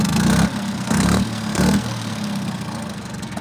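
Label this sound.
tractor engine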